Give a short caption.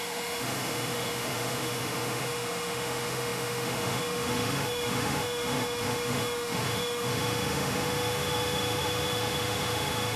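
Vacuum cleaner running with a steady whine, drawing air through a LEGO inline-two overhead-valve vacuum engine that runs without a flywheel. The engine's plastic parts keep up an irregular clicking and clattering, running clunky but steady.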